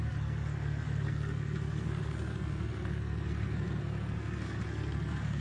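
Diesel engine of a tracked BMP-type infantry fighting vehicle running steadily as it moves slowly, a loud deep drone with an even rhythmic flutter.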